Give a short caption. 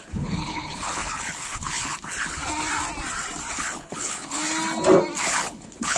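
Several domestic goats bleating, one call after another at different pitches.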